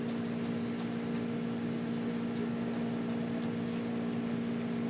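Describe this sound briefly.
Steady machine hum of kitchen equipment.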